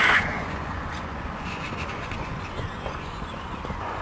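A horse landing over a cross-country fence, with a short burst of noise as it comes down, then faint hoofbeats as it canters away on grass.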